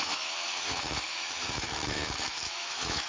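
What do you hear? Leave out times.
Bosch GBH 2-20 rotary hammer driving a flat chisel bit into a brick wall's mortar joint, chipping out a groove, with brief pauses between runs.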